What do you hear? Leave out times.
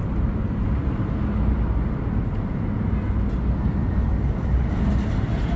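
Steady rumble of road traffic.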